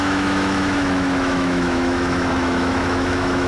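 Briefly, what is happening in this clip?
Rotax 503 two-cylinder two-stroke engine of a Challenger 2 ultralight running on a ground run-up, turning its propeller.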